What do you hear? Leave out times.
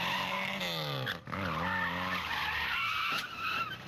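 Rally car engine running hard with loud tyre skid noise.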